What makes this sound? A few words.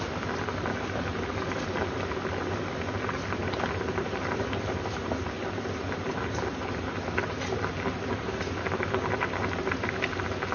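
boiling pot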